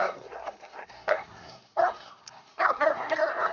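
A large dog barking hard during guard and attack training: single barks about a second apart, then a quick run of barks near the end.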